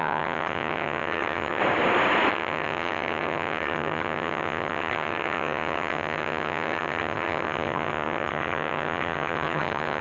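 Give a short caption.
Sea surf washing against a rocky shore, a steady rushing noise, with a few small sharp knocks.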